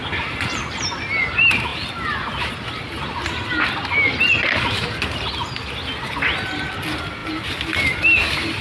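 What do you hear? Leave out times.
Small birds chirping in short repeated calls, with a few sharp snaps and leaf rustling as bean pods are picked by hand from the vines.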